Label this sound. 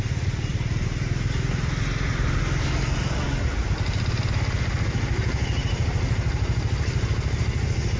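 engine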